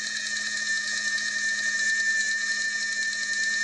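Small shaded-pole motor of a Fr Sauter SW30 timeswitch running, driving its gear train to wind up the clockwork spring reserve, with a steady high-pitched whine over a low hum. It runs noisily, which the owner thinks may call for lubrication.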